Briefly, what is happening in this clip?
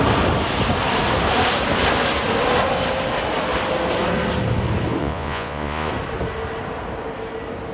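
Airbus A320neo jet airliner on final approach passing low overhead, its engines whining and rumbling at approach power.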